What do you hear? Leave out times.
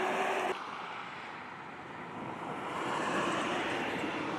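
Street ambience with traffic noise, changing abruptly from shot to shot.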